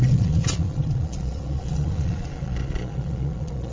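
Car cabin noise while driving slowly: a steady low engine and road rumble, with a few faint light clicks.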